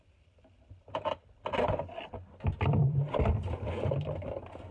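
Cardboard toy box and its plastic packaging being handled and pulled open: irregular crackling, rustling and scraping, starting about a second in.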